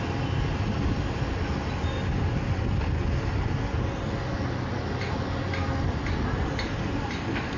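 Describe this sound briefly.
Komatsu PC200 hydraulic excavator's diesel engine running steadily under load while the bucket digs into soil.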